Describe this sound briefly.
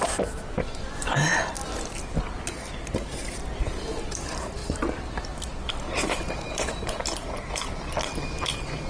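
Close-miked mouth sounds of a person eating a rice meal by hand: chewing and crunching of fried food, with many irregular wet clicks and smacks.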